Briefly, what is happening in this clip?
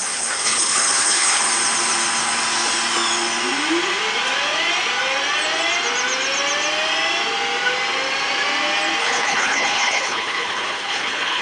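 London Midland Class 323 electric multiple unit pulling away.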